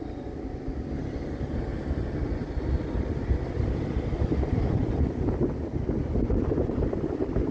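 Road noise and low rumble of a moving vehicle, with wind buffeting the microphone and growing a little louder.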